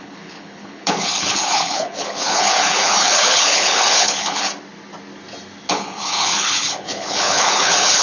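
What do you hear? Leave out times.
Long knife blade scraping along a stainless steel pan as it is drawn through set cheese curd, cutting it in strips.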